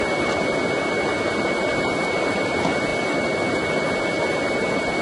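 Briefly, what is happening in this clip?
A steady high-pitched tone held over a constant hiss.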